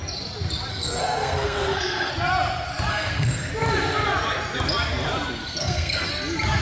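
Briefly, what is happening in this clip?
Basketball bouncing and thudding on a hardwood gym floor, with scattered voices of players and spectators echoing in a large hall and a few brief high squeaks.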